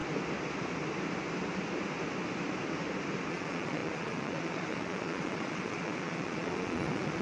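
Muddy flash-flood torrent rushing past, a steady, even rush of fast-moving water carrying debris. Near the end it cuts to a louder rush with a low hum.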